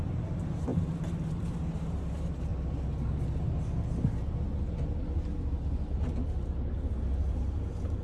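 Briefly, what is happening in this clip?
Steady low engine hum and rumble of a highway coach heard inside the cabin, with a few faint clicks.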